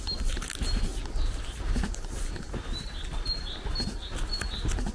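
Footsteps on a sandy dirt road at walking pace, with small birds giving a run of short high chirps from about the middle on. A single sharp click about half a second in.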